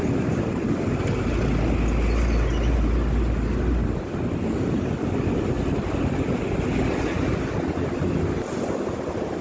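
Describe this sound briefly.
Road noise from a moving motorcycle riding among container trucks: a steady mix of wind rush, engine and tyre rumble.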